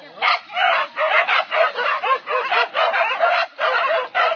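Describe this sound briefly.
A pack of hunting dogs barking and yelping, many at once and without pause, as they set on a cornered wild boar.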